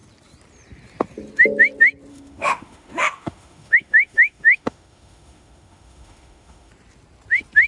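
Dog whining in short, high, rising squeaks, coming in quick runs of three or four, with a few sharp clicks in between.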